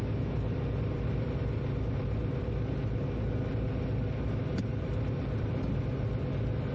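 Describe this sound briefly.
Train running steadily along the line, heard from the driver's cab: an even, deep rumble of wheels on track with a faint steady hum above it.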